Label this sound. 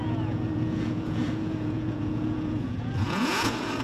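truck engine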